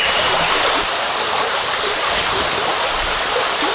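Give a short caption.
A creek running steadily, a constant rushing wash of water.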